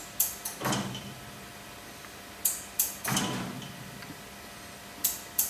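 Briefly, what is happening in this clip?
CNC mill toolchanger cycling under test.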